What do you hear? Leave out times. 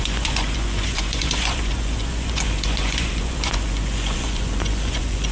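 Small, irregular clicks and light taps of an object being handled.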